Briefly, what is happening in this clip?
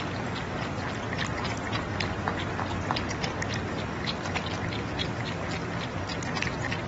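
Two cats chewing and chomping food from bowls: a steady, irregular run of small wet smacking and clicking chews.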